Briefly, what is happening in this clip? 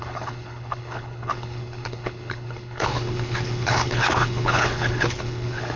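Plastic blister packaging being handled and pulled open, crinkling and clicking in bursts.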